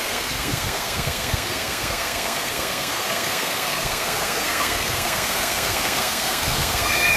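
Waterfall: water falling and splashing onto rock as a steady, even rush of noise.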